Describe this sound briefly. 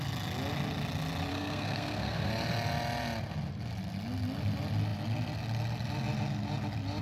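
Several demolition-derby compact cars' engines running and revving together, their pitch rising and falling over and over as the cars drive about.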